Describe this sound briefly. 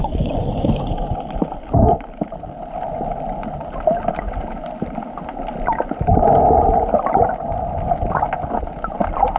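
Muffled underwater water sounds through a GoPro's waterproof housing.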